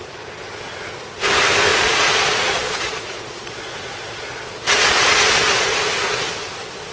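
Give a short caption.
A person blowing long, steady breaths into a smouldering tinder bundle to bring the ember to flame.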